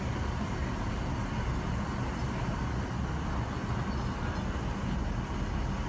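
Steady rush of air from a vertical indoor-skydiving wind tunnel, its fans driving the airflow that holds a flyer aloft, strongest in the low rumble.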